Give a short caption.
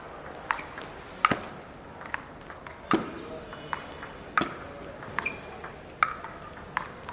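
Table tennis rally.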